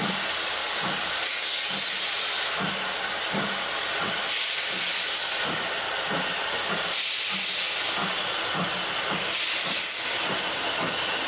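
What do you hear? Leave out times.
Two steam locomotives, J72 0-6-0 tank 69023 piloting LMS Stanier 2-6-0 42968, starting a freight train.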